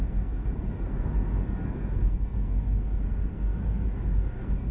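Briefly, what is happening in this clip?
Steady low rumble of a car at motorway speed heard from inside the cabin: tyre roar on concrete pavement together with engine and wind noise, with a faint steady whine above it.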